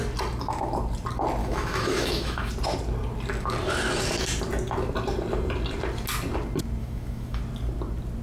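Close-miked wet chewing and slurping of a juicy ripe peach, full of sharp smacking clicks, with a fresh bite into the fruit midway. Quieter over the last couple of seconds.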